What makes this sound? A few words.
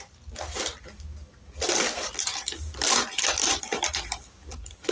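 paper wrapper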